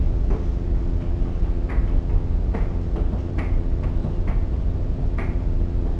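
Hooves of a small animal, apparently a goat, clicking on a hard floor as it walks, about eight irregular taps, over a steady low electrical hum.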